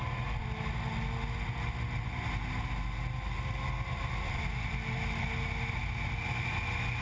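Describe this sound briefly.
Onboard sound of a vehicle at speed on a race circuit.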